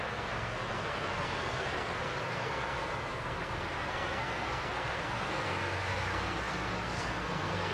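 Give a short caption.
Road traffic: a steady rush of passing cars' tyres and engines that slowly swells and eases.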